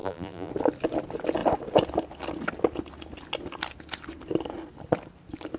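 Close-miked eating sounds: wet chewing and lip smacking on spoonfuls of soft egg and noodles in spicy red broth, with many quick, irregular clicks throughout.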